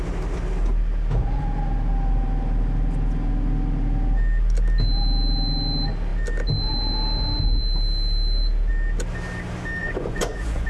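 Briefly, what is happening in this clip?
Honda CR-X del Sol's electric TransTop roof mechanism working over the idling engine: its electric motors whine in several stop-and-start stages.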